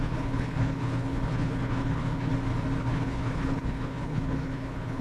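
A steady machine hum with an even hiss over it, unchanging throughout.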